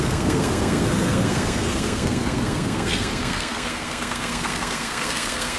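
Wind buffeting the microphone over the road noise of a moving car, a heavy low rumble that eases about three and a half seconds in, leaving a faint steady hum.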